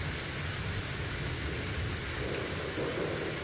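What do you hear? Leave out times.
Heavy rain falling steadily.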